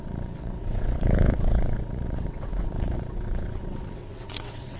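Domestic cat purring with a small microphone held right up to it, so the purr is heard close-up; it swells to its loudest about one to two seconds in, then carries on steadily.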